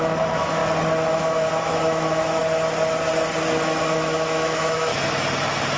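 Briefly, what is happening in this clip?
Forage harvest machinery running: a Claas Jaguar SF80 forage harvester chopping maize beside a tractor and trailer, a steady machine hum with strong held tones.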